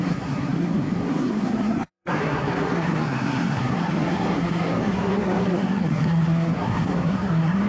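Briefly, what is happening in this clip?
Steady street background noise of passing traffic, a continuous rumbling hiss with no clear single event.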